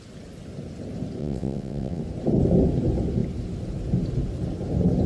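Wind buffeting the microphone: a rough low rumble that builds steadily, surges sharply about two and a half seconds in, and keeps swelling and easing in gusts.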